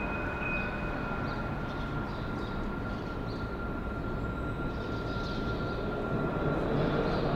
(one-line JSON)
{"title": "Rue du Château d'Eau, Bordeaux, France - Tramway UFO", "date": "2022-02-12 08:05:00", "description": "A real architectural UFO, the former “Caisse d’épargne” of the architects Edmond Lay, Pierre Layré-Cassou and Pierre Dugravier was built in 1977 and became in 2014 the brutalist building of Bordeaux classified as a historical monument.", "latitude": "44.84", "longitude": "-0.58", "altitude": "21", "timezone": "Europe/Paris"}